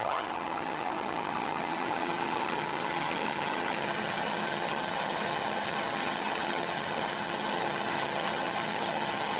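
Spindle of a Southwest Industries ProtoTrak Trak K3 CNC knee mill with a variable-speed head, switched on and running at a steady speed. It starts suddenly right at the beginning, then holds an even hum with a few steady tones.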